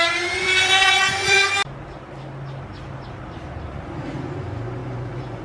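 Handheld electric trim router whining as it cuts plywood, its pitch sagging and climbing with the load; the sound cuts off abruptly about one and a half seconds in, leaving a low steady hum with a few faint small clicks.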